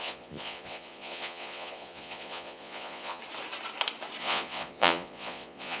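Stiff pack fabric crinkling and rustling as the top of a canyoneering pack is folded and pressed down by hand. Two sharp clicks come through it, the louder about four and a half seconds in.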